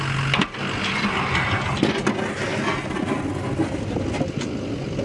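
A plow truck running and moving through snow, with a steady rough rushing noise and a low hum in the first moment.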